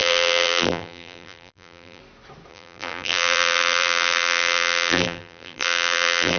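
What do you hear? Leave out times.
Cordless drill driving screws into 2x4 framing lumber in five short runs. Each run is a steady whine that winds down in pitch when the trigger is let go.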